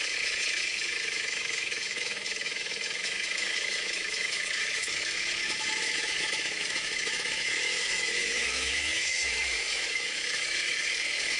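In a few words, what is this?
motorcycle engine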